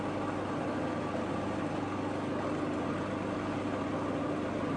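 Electric food processor running steadily as light olive oil is drizzled in through the feed tube, emulsifying the smoked cod's roe into taramasalata that is starting to thicken.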